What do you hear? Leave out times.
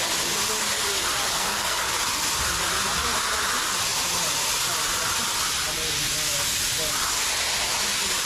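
High-pressure spray wand jetting water onto a wet wool rug, a steady hiss that runs on without break.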